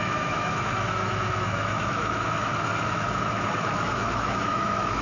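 Mitsubishi light truck's diesel engine running steadily under load as the truck, heavily laden, crawls through deep mud ruts, a steady whine over a low rumble.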